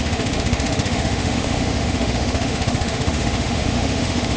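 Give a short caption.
An engine running steadily, a constant mechanical drone that does not change.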